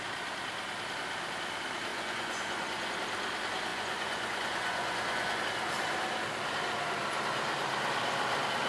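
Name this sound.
truck engine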